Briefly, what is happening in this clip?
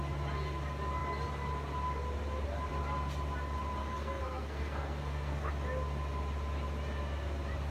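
Diesel engine of a one-third scale miniature railway locomotive running with a steady low hum as the train rolls slowly along a station platform, with a thin steady whine above it.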